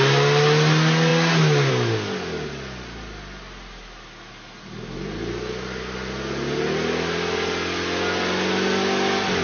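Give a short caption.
A 2015 Mazda MX-5 (NC Miata) four-cylinder heard at the exhaust tip, fitted with a RoadsterSport Super-Q muffler and Helmholtz midpipe.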